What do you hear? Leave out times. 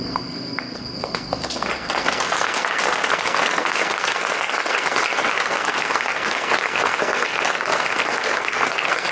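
A steady high trill of crickets.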